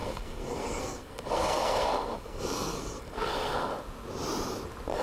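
A woman breathing slowly and audibly, a series of faint, soft breaths in and out roughly a second apart.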